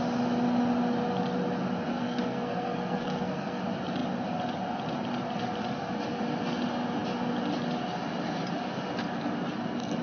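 EF64 1000-series DC electric locomotive running light as it pulls away: a steady hum with scattered clicks of the wheels over the rails, slowly fading as it moves off.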